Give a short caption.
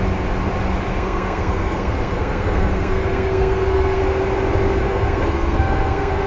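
Seibu 2000 series electric train running, heard from inside the car: a steady low rumble of wheels on the track with a whine from the traction equipment under the floor that climbs slowly in pitch.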